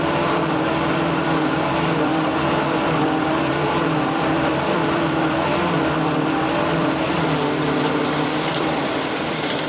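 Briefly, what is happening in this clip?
John Deere 9900i self-propelled forage harvester's diesel engine running steadily at working revs.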